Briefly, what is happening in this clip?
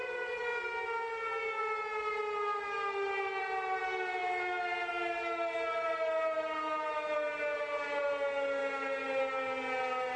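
Several civil defence sirens sounding together, their wails overlapping at different pitches and slowly falling in pitch.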